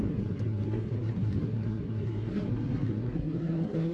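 Daihatsu Copen's 660 cc turbocharged four-cylinder engine running under steady load through a corner, over the hiss of tyres on a wet track.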